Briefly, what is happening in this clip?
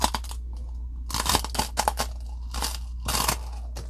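Chewing and crunching of dry, uncooked Samyang instant ramen noodles bitten straight from the block.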